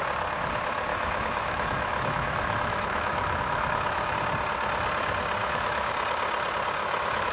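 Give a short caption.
Nuffield tractor engine running steadily at low revs.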